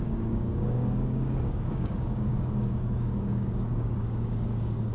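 Engine of a 2017 Volkswagen Golf GTI Mk7 with APR Stage 2 tune, APR intake and APR downpipe, its 2.0-litre turbocharged four-cylinder running steadily under light throttle, pitch rising a little in the first second or so. Under it runs a steady hiss of tyres on a wet road, heard from the cabin with the driver's window down.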